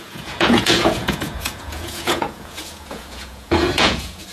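Wooden boards being handled and set down on a workbench: a series of sharp wooden knocks and clatters, loudest about a second in and again near the end.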